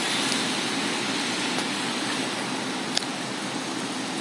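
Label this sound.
rain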